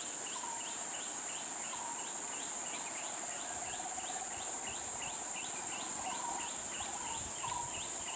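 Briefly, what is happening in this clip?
Steady high-pitched insect drone.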